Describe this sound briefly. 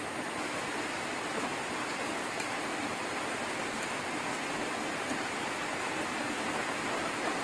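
Diced duck meat sizzling in oil in a pan over a wood fire: a steady hiss with a few faint ticks.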